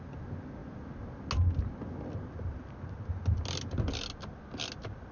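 Hand ratchet with a T30 security bit loosening a steering-wheel airbag security bolt. A single sharp click comes about a second in, then several short bursts of ratchet clicking follow in the second half.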